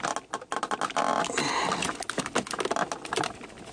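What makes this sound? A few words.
gear knob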